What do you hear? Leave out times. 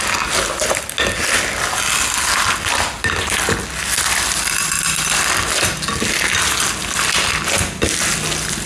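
Hands folding and squeezing slime loaded with foam beads and sprinkles, giving irregular crackling and clicking with squishy sounds, and a few louder snaps.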